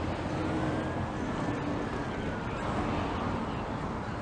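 Steady city street traffic noise of running vehicles, with a low hum that fades out about three seconds in. A faint high tone rises and then falls once over about three seconds.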